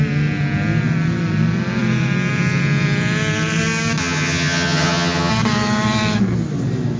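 Engines of several 1600-class autocross cars running hard at high revs, one rising in pitch early on as it accelerates. About six seconds in, the loudest engine note drops off abruptly.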